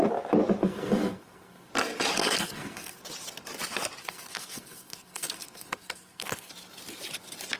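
A paper slip rustling and crinkling as it is handled, with scattered light clicks and taps of plastic toy figures being moved on a tabletop.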